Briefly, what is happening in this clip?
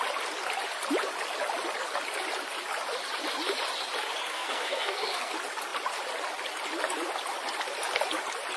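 Stream flowing over rocks: a steady rush and trickle of water.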